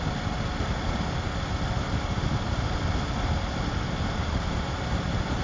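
Steady wind rumble buffeting the microphone at highway speed on a Triumph Tiger 900 GT Pro, with the bike's three-cylinder engine running steadily underneath.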